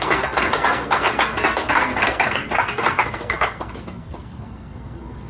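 A small group of people clapping, the applause dying away about three and a half seconds in.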